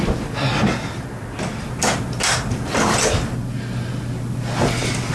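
A few light knocks, scrapes and rattles as a sash window and its blinds are pushed and worked at, spaced a second or so apart. A faint low hum sits underneath.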